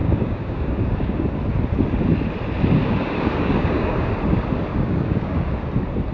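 Wind buffeting the microphone over the wash of small waves breaking on a beach, the surf hiss swelling briefly about two and a half seconds in.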